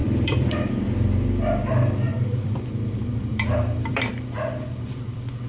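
Small metal clicks and scrapes as the two halves of a twist-on BNC coaxial connector are screwed closed by hand, over a steady low electrical hum.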